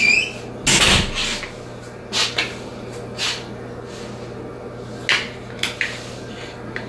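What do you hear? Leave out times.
Kitchen handling noises: scattered clicks and knocks of things being picked up and set down.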